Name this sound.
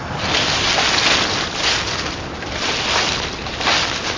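leaf sweeping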